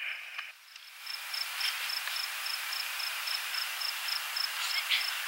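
Insects chirping: a high chirp repeated steadily about four times a second over a faint outdoor hiss, with a few short louder sounds near the end.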